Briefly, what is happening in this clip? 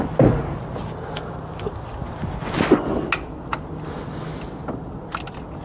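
Scattered clinks, knocks and ratchet clicks of hand tools on metal as the timing gear cover installer tool is unbolted from a Volvo D13 diesel engine, over a faint steady hum.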